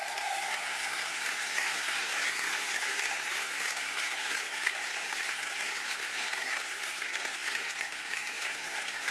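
Large audience applauding steadily: a dense, even wash of many hands clapping.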